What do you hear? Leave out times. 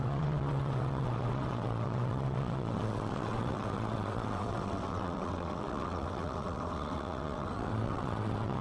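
Electric RC plane's brushless motor (NTM 5060, 380 kv) turning a 15x6 propeller at low, varying throttle while taxiing, heard from a camera mounted on the cowl just behind the prop, with a loud rush of prop wash over the microphone.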